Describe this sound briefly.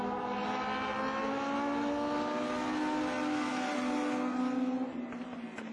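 Two Legend race cars with Yamaha four-cylinder motorcycle engines passing at speed, their high-revving engine notes rising and falling in pitch together.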